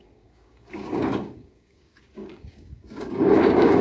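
Granite fencing posts scraping against stone as they are slid off a tractor trailer: a short scrape about a second in, then a longer, louder one from about three seconds in.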